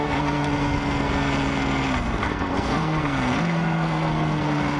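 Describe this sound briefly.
Sport motorcycle's engine heard from the tail of the bike while it is ridden through curves.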